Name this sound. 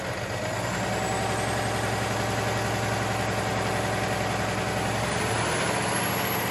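diesel engine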